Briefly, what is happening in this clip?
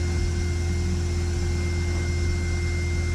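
A vacuum motor runs steadily with a low hum and a hiss.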